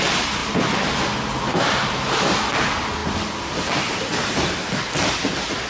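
Hands and bare feet padding on a training mat during a wheelbarrow walk: a string of soft, irregular thumps, the loudest about two seconds in.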